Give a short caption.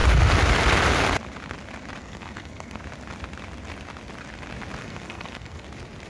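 Steady rain falling.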